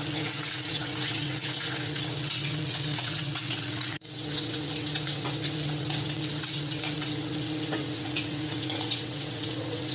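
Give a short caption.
Peeled boiled eggs shallow-frying in hot oil in a kadhai: a steady sizzle dotted with frequent sharp pops and crackles as the eggs spatter.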